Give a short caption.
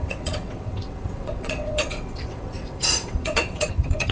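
Scattered light clinks and taps of cutlery against china, irregular.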